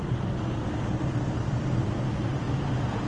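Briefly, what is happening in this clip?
An engine idling steadily: an even low hum that holds the same pitch throughout.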